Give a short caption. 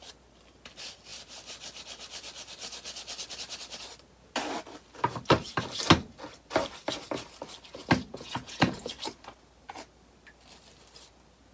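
Hand scrubbing rust off a metal tool head: irregular rasping strokes.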